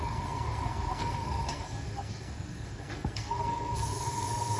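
Small airbrush compressor running with a steady high whine that drops out for about a second and a half midway and then comes back, with a few light clicks in between. From about four seconds in, a soft hiss of air from the airbrush joins it.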